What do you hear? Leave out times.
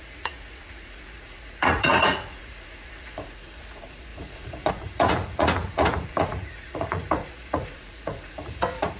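Onions and mushrooms sizzling in a frying pan while a wooden spatula scrapes and stirs against the pan in bursts of quick clicks.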